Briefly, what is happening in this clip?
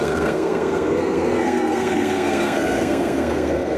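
Engines of several 500 cc kart cross buggies racing on a dirt track, running hard with their pitches rising and falling and overlapping as the cars pass.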